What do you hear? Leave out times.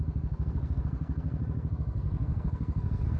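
A motorcycle engine running steadily with a rapid, even beat.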